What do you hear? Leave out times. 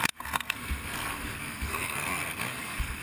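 Dirt bike engine running under throttle, its pitch rising and falling as the rider accelerates and backs off, heard from a camera on the bike with heavy wind buffeting on the microphone.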